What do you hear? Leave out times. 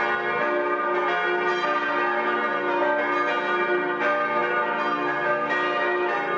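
Full peal of the church tower's bells swinging together, strokes overlapping in a continuous, uneven stream of ringing tones at a steady loudness.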